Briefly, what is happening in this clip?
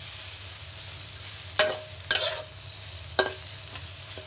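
Shiitake mushrooms and ginger sizzling in a little oil in a wok, being stir-fried to bring out their fragrance. There is a steady hiss, with the spatula knocking and scraping against the wok at irregular moments, some knocks leaving a brief metallic ring.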